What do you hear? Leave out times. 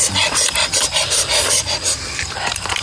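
Close-up eating sounds: chewing, lip smacking and grilled duck meat being pulled apart by hand, heard as irregular clicks and rasping rubs.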